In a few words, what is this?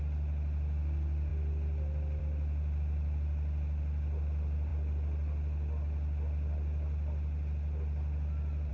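diesel train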